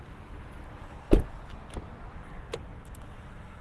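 A vehicle door shutting with one solid thump a little over a second in, followed by a faint click later on.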